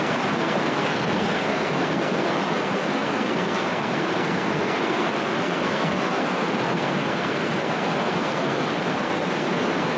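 Steady, even hiss of outdoor background noise, with no distinct sounds standing out.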